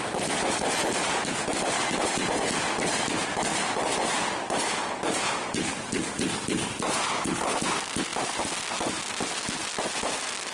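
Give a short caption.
Ground-launched fireworks firing a rapid, dense barrage of shots and popping bursts.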